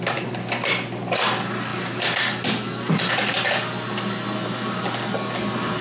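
Sharp plastic clicks of a toy Nerf blaster being handled and worked: a few separate clicks, then a quick run of clicks about three and a half seconds in.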